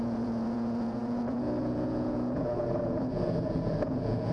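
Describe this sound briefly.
Race-modified BMW S54 straight-six heard from inside the stripped race car's cabin, running hard at high revs.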